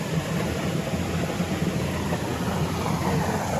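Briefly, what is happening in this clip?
Water from small cascades over granite rocks pouring into a rock pool, a steady rushing.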